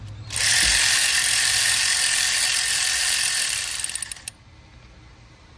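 Cordless power tool spinning a 12 mm fuel rail bolt down, a steady whirring run of about four seconds that fades and stops with a few clicks near the end as the tool's battery runs flat.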